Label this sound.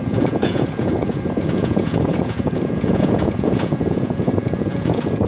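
vehicle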